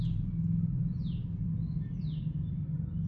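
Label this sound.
bird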